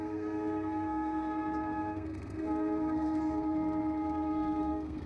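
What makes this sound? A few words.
train horn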